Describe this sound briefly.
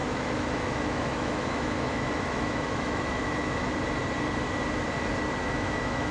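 V/Line N class diesel-electric locomotives running, a steady drone with a thin, high whine over it.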